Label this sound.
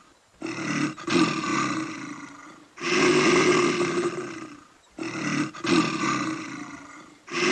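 animal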